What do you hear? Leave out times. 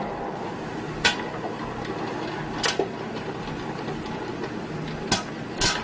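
Electric popcorn popper with a clear plastic dome running steadily while kernels pop against the lid.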